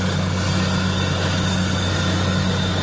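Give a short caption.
Truck-mounted borewell drilling rig running while drilling: a loud, steady engine drone under a hiss.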